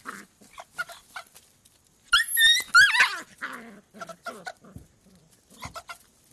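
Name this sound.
rooster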